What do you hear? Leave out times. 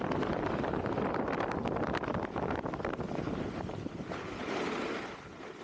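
Wind buffeting the camera microphone during a fast ski-slope descent.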